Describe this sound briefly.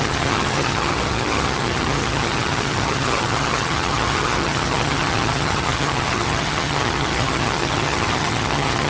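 RS-25 liquid-hydrogen/liquid-oxygen rocket engine running steadily during a static hot-fire test: a loud, even rushing noise that holds without change.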